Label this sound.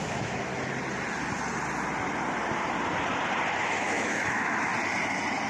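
ambient noise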